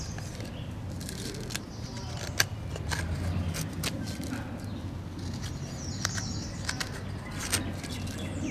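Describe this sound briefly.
Knife carving a wooden spoon: irregular sharp clicks as the blade bites the wood, and scraping strokes as it shaves it.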